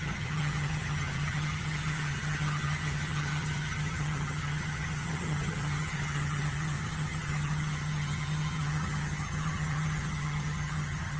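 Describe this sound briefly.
Heavy diesel engine of earthmoving machinery running steadily.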